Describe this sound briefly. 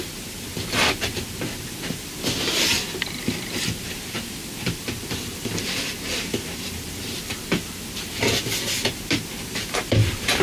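Timber-framed wooden cabinet being handled and pushed into place against a van's ceiling and wall: scattered light knocks, taps and scrapes of wood on the panels.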